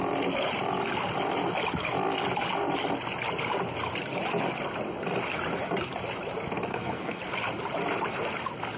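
Water splashing and sloshing along the hull of a small open sailing boat under way.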